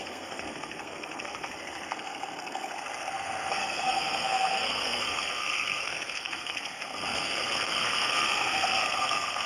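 Dodge Ram 2500 pickup driving through mud on a dirt road, its engine running steadily. It gets louder about three and a half seconds in and again near the middle as the truck comes close.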